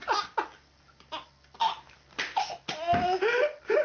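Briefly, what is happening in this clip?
Baby laughing in quick repeated bursts.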